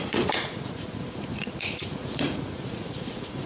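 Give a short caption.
Scissors snipping yarn on a crocheted piece.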